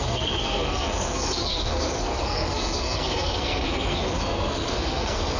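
Songbirds singing in woodland: short, high trilled phrases, several falling in pitch, over a steady low background rumble.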